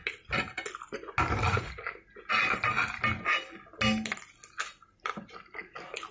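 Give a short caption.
Close-up chewing and mouth sounds of a man eating fried eggs, sausage and bread, with a fork clinking and scraping against a frying pan.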